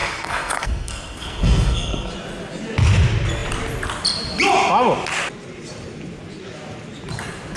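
Table tennis rally: the celluloid ball clicking sharply off bats and table, with heavy thuds from the players' footwork on the wooden hall floor. A voice calls out about four and a half seconds in.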